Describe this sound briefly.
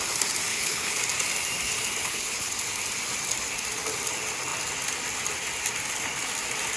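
N scale model trains running around a stacked helix of track: a steady, fine clatter of small metal wheels on the rails, with the hum of the tiny locomotive motors.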